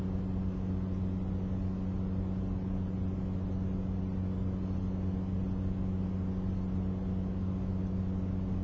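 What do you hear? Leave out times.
A steady, unchanging hum made of several even tones.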